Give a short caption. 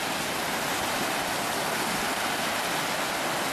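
Sea surf washing up onto a sandy beach.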